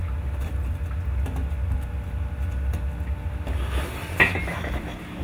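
A steady low hum, with a sharp knock about four and a half seconds in and another near the end.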